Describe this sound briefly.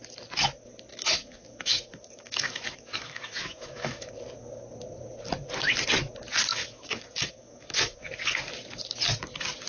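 Glossy slime being squeezed, pressed and stretched by hand in a glass dish, giving sharp sticky clicks and pops in quick clusters, with a few short pauses.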